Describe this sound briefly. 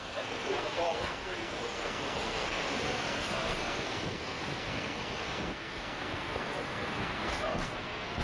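Steady rushing noise of wind buffeting the microphone and the narrow-gauge train rolling along the track, heard from an open car of the moving train.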